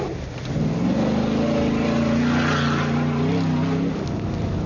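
2011 Ford F-150 SVT Raptor's V8 revving hard as the truck slides past on a gravel road. The engine note climbs about a second in, holds, and eases off near the end, over the crunch and rush of tyres on gravel.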